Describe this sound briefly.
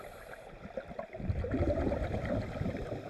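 Scuba regulator breathing heard underwater. A high hiss comes on each inhale, and gurgling bursts of exhaled bubbles follow in a slow repeating cycle.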